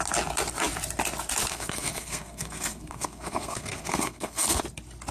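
Crinkly gift wrapping being handled and pulled open, crackling and rustling in irregular bursts, with one louder rustle about four and a half seconds in.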